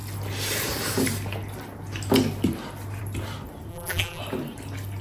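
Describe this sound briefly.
Wet eating sounds: chewing, smacking and slurping of rice mixed with pork trotter gravy and gundruk soup, in irregular short bursts. A faint low hum pulses on and off underneath.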